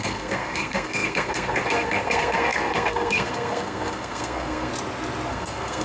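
Metal slotted spatula scraping and clicking against a metal pan while stirring a wet sauce: a quick run of sharp clicks for about three and a half seconds, then only a quieter steady hiss.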